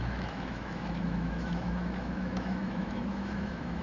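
Steady low background rumble, with faint, irregular light clicks from metal knitting needles working stitches during a bind-off.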